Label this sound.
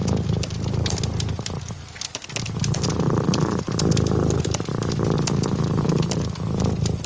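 cat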